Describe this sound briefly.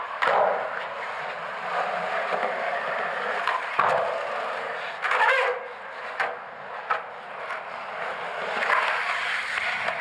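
Skateboard wheels rolling on a smooth concrete floor.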